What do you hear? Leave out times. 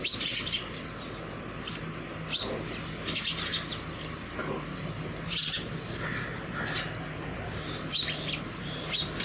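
House sparrows at a seed feeder chirping.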